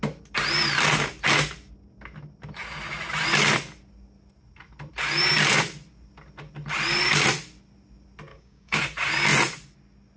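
Cordless power driver spinning bolts into a differential carrier, in a series of short runs of about a second each with pauses between, as each bolt is zipped in snug before torquing.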